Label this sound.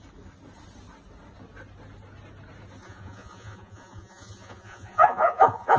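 dog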